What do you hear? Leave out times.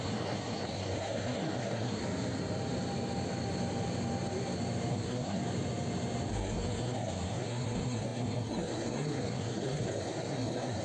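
Esqual VM1 light aircraft heard from inside the cockpit.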